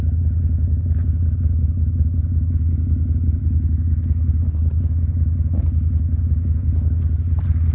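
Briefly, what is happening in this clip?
Harley-Davidson Night Rod Special's liquid-cooled V-twin engine running steadily, heard muffled from inside a pocket.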